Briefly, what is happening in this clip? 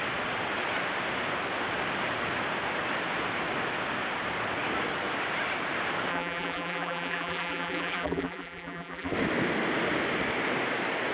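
Rain falling in a thunderstorm, a steady even hiss.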